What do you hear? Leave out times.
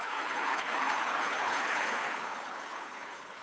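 Road traffic passing on a street.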